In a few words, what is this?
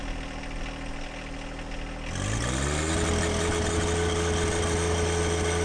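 tractor engine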